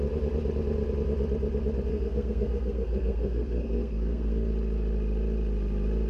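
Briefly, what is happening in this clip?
Kawasaki sportbike engine through an aftermarket SC-Project exhaust, its pitch slowly falling as the bike slows.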